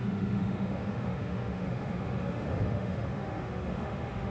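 Steady mechanical drone and rushing noise of ventilation machinery, with a low hum that weakens about a second in.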